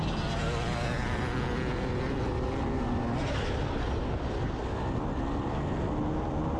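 Enduro motorcycle engine running under a rider on a race course, its pitch rising and falling with the throttle, with heavy wind and rumble on the action camera's microphone.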